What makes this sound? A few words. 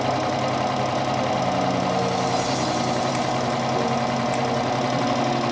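scroll saw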